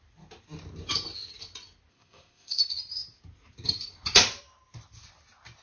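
Two kittens play-fighting on a fabric blanket: scuffling and rustling of the cloth, a few scratchy bursts, and one sharp knock about four seconds in, the loudest sound.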